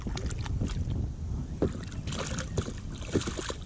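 Wind rumbling on the microphone, with a sharp click a little under two seconds in, then a cluster of clicks and splashy hiss lasting about a second and a half.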